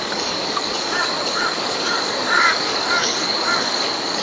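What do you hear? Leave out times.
Outdoor nature sound: insects trilling steadily in one high thin tone.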